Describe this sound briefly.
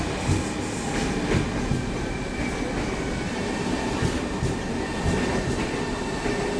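High-speed electric multiple unit rolling slowly along the platform as it pulls in: a steady rumble with scattered wheel clicks over the rail joints and a faint whine.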